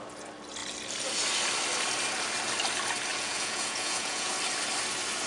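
Chicken stock pouring from a glass measuring jug into a Dutch oven of dark roux and vegetables: a steady gushing pour that starts about a second in.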